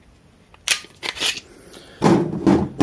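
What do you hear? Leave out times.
Handling noise from field-stripped pistol parts.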